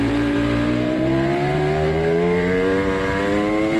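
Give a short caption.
Ducati sportbike engine at full race pace, heard from onboard.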